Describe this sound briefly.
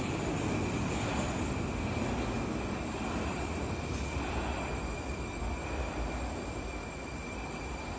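Moscow metro "Moskva" (81-765) train pulling into a station: the loud rumble of wheels and running gear fades as it slows to a stop.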